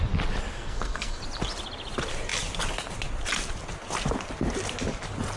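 A trail runner's footsteps going downhill on a wet, muddy trail: a quick, irregular run of footfalls and scuffs on soft ground and stones.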